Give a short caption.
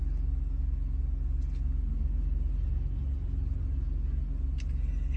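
Steady low engine and road rumble heard inside a vehicle's cabin, an even drone with a couple of faint clicks over it.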